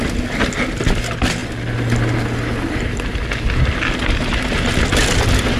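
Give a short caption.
Mountain bike riding fast down a rocky trail: frequent rattles and knocks from the bike over steady rushing noise.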